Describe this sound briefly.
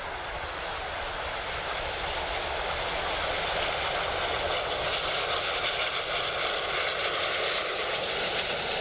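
Steam locomotive and train approaching along the line.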